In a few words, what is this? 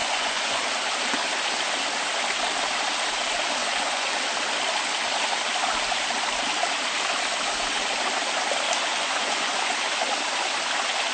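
stream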